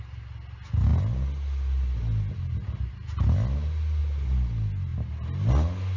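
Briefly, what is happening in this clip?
A 2015 Nissan Versa's 1.6-litre four-cylinder engine sounds through an aftermarket DC Sports muffler.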